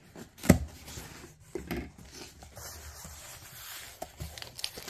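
A cardboard shipping box being cut open by hand, with a sharp knock about a second in, then scattered clicks and a rustling, scraping hiss as the tape is slit and the flaps are pulled back.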